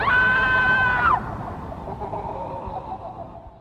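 A long, high-pitched scream that glides up, holds one steady pitch for about a second and drops away, followed by a fainter trailing sound that fades out.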